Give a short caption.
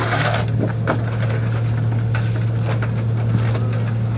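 Airliner cabin noise inside a United Boeing 777-200 on the ground.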